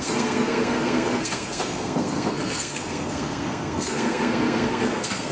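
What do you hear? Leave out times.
Automatic wire clothes hanger forming and welding machine running through its cycle.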